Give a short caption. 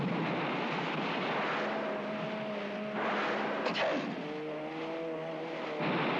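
Boat engine running, its pitch dipping and rising several times as the throttle changes, with repeated surges of splashing water and spray.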